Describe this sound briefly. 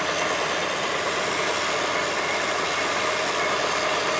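Tracked tractor's engine running steadily, with a continuous mechanical drone and whine.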